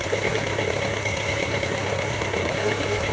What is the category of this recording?
Sound effects > Vehicles